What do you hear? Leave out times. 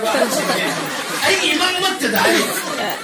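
Speech: a man talking into a microphone, with chatter from other voices.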